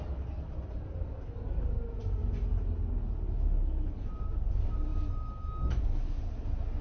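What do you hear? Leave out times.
Volvo B7TL double-decker bus on the move, its Volvo D7C six-cylinder diesel and driveline whine heard from the upper deck.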